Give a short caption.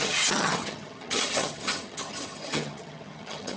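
Handling noise from the reassembly of an electric fan.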